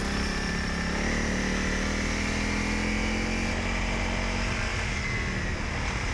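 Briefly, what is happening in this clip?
Honda CRF trail bike's single-cylinder four-stroke engine ridden hard, its pitch rising and falling again and again as it revs up and shifts, with steady wind noise on the microphone.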